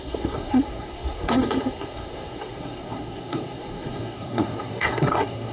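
A handful of sharp plastic clicks and knocks, the loudest about a second in, from the push-button speed switch of a Cadence desk fan being handled. The fan's wind on the microphone stops at the start.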